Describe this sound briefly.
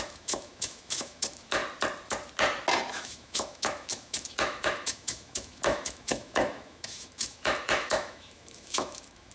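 Chef's knife finely dicing mango on a wooden cutting board.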